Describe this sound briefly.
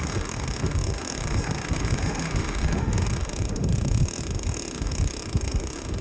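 Wind buffeting the microphone over surf washing against jetty rocks.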